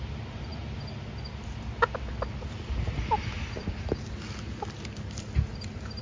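Silkie chicken giving a handful of short, soft clucks, starting about one and a half seconds in, over a steady low wind rumble on the microphone, with a dull bump near the end.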